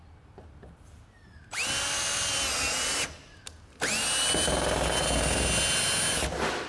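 Cordless drill driving screws through corrugated steel roofing sheet, run twice. Each run starts with a short rising whine that then holds steady. The first comes about one and a half seconds in, and the second is longer and louder, with a low rumble in its middle.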